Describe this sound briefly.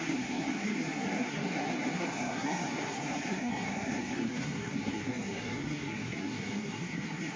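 Electric multiple-unit passenger train approaching and running in alongside the platform.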